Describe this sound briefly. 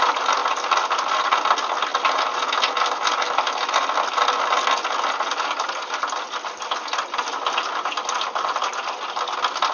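Rainwater running out of a drainpipe and splashing onto wet ground: a steady, dense patter of fine ticks and splashes with no deep rumble.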